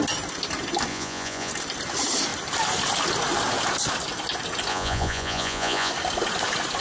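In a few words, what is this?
cooking pot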